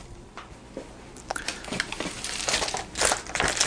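Plastic product packaging being handled, crinkling and rustling in scattered spells of crackles, busiest about two seconds in and again towards the end.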